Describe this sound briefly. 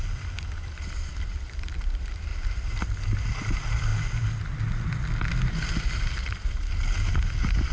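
Wind rushing over and buffeting a pole-mounted action camera's microphone as a skier runs downhill, with the hiss and scrape of skis on packed snow.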